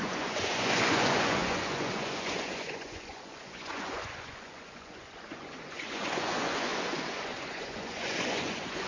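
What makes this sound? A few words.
ocean waves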